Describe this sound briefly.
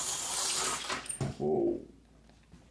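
Aurora slot car running laps on a small oval track.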